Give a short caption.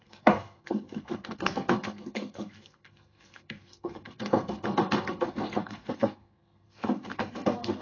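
Hand whisk beating an egg into a thick cake batter in a ceramic bowl.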